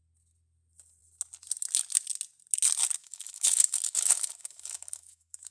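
An Upper Deck MVP hockey card pack's foil wrapper being torn open by hand, crinkling and crackling in a run of sharp rustles. It starts about a second in, is loudest in the middle and thins to a few last crinkles near the end.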